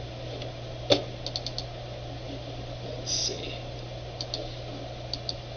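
Computer mouse and keyboard clicks. One sharp click comes about half a second in, followed by a quick run of four clicks, then pairs of clicks later on. A short hiss comes a little after the middle, and a steady low hum runs underneath.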